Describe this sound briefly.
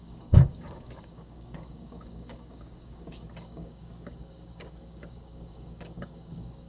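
Countertop dishwasher.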